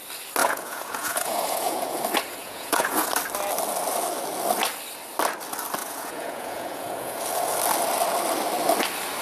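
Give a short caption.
Skateboard wheels rolling on asphalt, broken by a dozen or so sharp clacks of the board's tail popping and the deck landing.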